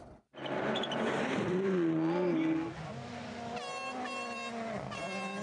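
Rally car engine at high revs after a brief break in the sound about half a second in. Its pitch wavers at first, then holds nearly level with a brief dip near the middle.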